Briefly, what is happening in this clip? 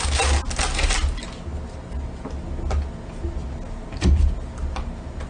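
Trading cards being handled and slid one by one off a stack.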